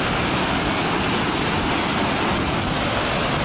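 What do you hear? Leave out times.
Mountain waterfall stream rushing steadily over rocks: a loud, even roar of white water.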